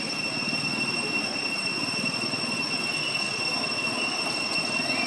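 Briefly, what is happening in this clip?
Steady outdoor ambience: a constant high-pitched whine over a low murmur that carries faint voices.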